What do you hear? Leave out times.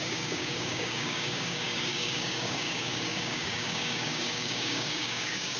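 Premix spray pump running with a steady hum while its hopper is flushed with water and scrubbed out by hand, the hiss of the flush rising and falling as the work goes on.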